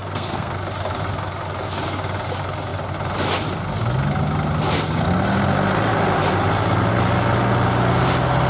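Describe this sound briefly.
Tractor diesel engines of a Mahindra 475 DI and a Kubota L4508, pulling together on a loaded trolley in soft paddy mud.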